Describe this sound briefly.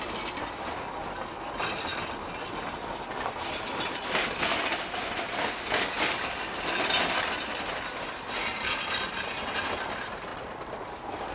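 Narrow-gauge steel-wheeled passenger coaches rolling past close by, wheels clicking over rail joints with intermittent wheel squeal on the curve.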